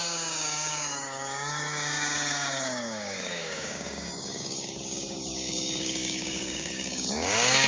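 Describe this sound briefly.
Two-stroke chainsaw running at high revs and cutting into a log, its pitch wavering under load as the cut is worked.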